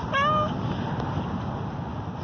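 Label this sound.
cat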